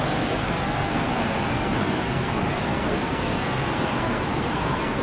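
Steady rush of fast-flowing river water, an even hiss that holds without a break.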